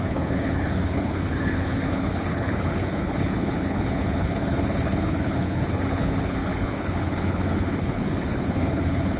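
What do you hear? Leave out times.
Heavy diesel engines of a crawler pile-driving rig and an excavator running steadily, a low engine hum.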